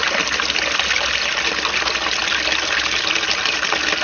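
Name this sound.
water pouring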